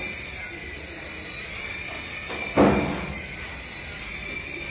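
Small remote-control toy helicopter's rotor motors whining in flight, the high whine rising and falling with the throttle. A single loud thump sounds a little past halfway.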